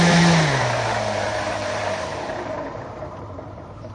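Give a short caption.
An RC model airplane's motor spins its propeller and is throttled up and down several times.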